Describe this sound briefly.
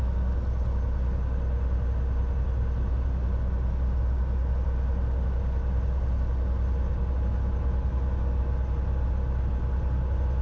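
Volvo semi-truck driving on the road.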